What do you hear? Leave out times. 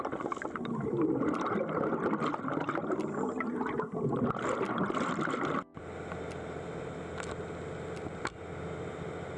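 A small boat's engine running steadily with water rushing past the hull.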